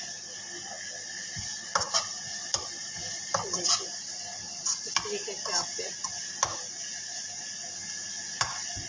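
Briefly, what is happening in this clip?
Slotted steel spatula scraping and knocking against a non-stick kadai at an irregular pace as shredded cabbage and carrot are stir-fried, over a steady sizzle of the vegetables in ghee.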